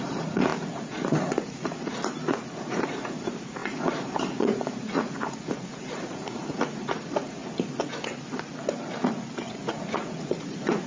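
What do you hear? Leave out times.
Pieces of dry white chalk being bitten and chewed: a run of sharp, irregular crunches.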